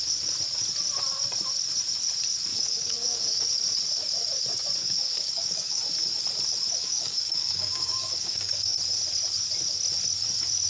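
A pen packed with farmed field crickets chirping together in a continuous, high-pitched chorus.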